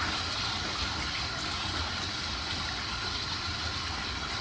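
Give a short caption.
Floodwater rushing and churning fast over the ground: a loud, steady wash of water noise with a low rumble underneath.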